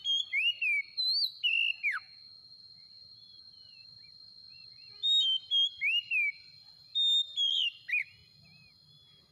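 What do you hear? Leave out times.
Oriental magpie-robin singing.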